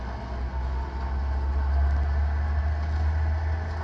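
Truck engine running with a steady low rumble that swells a little in the middle.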